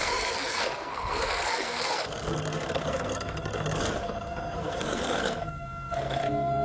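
Motor of an RC scale Toyota Hilux crawler truck running, with the pitch rising and falling as it revs over rock, and the sound changing abruptly about two and a half seconds in.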